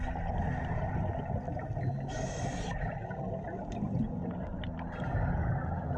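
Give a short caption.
Underwater recording of a scuba diver breathing hard through a regulator: a steady low bubbling rumble of exhaled air.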